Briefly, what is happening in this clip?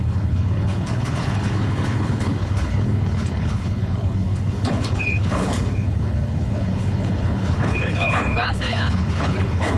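Lifted Ford F-150 pickup's engine running at low speed, a steady low rumble, as the truck is driven slowly down a trailer ramp.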